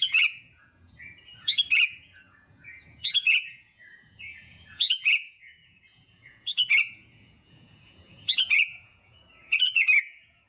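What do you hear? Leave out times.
Sooty-headed bulbul (kutilang) calling.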